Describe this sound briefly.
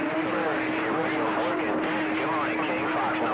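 CB radio speaker receiving distant skip stations on a crowded channel: several weak voices talk over one another through static, with steady whistling tones underneath.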